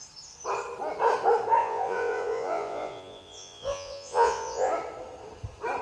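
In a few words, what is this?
animal calls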